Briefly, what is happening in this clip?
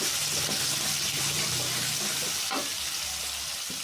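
Ground shallot, garlic and chilli paste sizzling in hot oil in a metal wok while it is stirred with a metal spatula.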